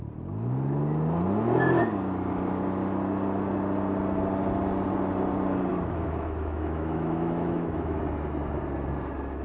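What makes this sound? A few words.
trike engine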